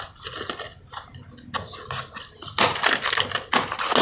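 Hard plastic toy truck chassis and wheel being handled and fitted together: small scattered rattles, then several sharp plastic clicks and knocks in the second half.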